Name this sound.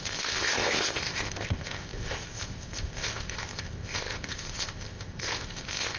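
foil wrapper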